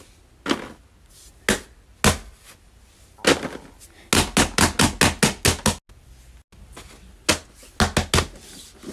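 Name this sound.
tapping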